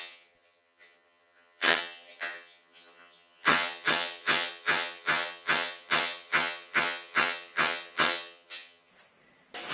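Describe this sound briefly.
Hand hammer striking metal parts on a motorcycle, tapping a part into place.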